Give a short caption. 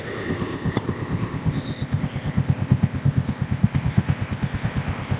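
Royal Enfield Classic 350 single-cylinder engine running through its stock exhaust: revved with about five short throttle blips.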